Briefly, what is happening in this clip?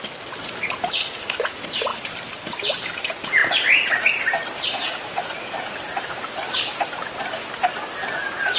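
Birds chirping and calling over a steady trickle of running water.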